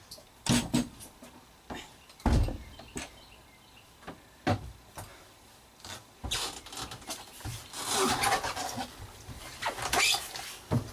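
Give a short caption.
Scattered knocks on a boat.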